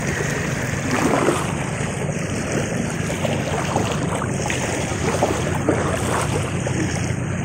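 Shallow seawater sloshing and splashing around a person wading as a fishing net is dragged toward the beach, with wind buffeting the microphone. A few louder splashes stand out against the steady wash of water.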